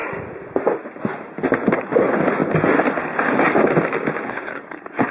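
Plastic packaging crinkling and rustling against cardboard as equipment is handled and lifted out of a cardboard box, a dense run of small crackles.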